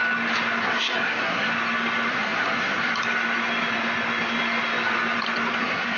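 Friction discs and steel plates of a hydraulic drive motor's brake pack being handled: one loud clink about half a second in and two faint clicks later, over a steady hum.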